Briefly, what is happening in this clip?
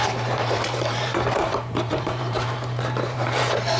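Cardboard box being opened and a spool of MIG welding wire pulled out of it: rustling and crinkling of cardboard flaps and wrapping with many small clicks.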